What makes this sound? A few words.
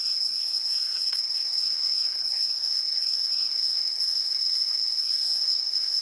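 mortar and pestle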